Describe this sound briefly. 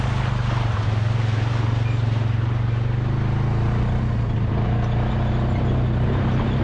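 Side-by-side UTV engine running steadily as it drives over wet ground.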